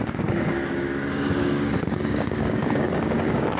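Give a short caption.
A steady rush of wind on the microphone of a moving motorcycle, over the running note of a Yamaha RX-King's two-stroke single-cylinder engine.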